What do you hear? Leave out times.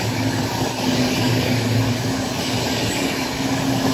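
Swiss IC2000 double-deck passenger train passing close by: a steady rumble and hiss of wheels on rail.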